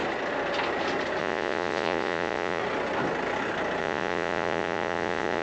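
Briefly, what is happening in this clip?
Loader tractor's diesel engine running steadily as it drives up the ramps onto a flatbed trailer.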